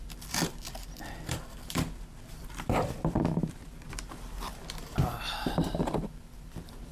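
Scissors cutting through packing tape on a small cardboard box, then the box being handled and opened, its cardboard flaps rustling and tearing, with a few sharp knocks along the way.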